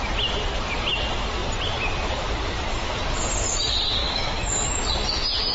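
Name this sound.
bird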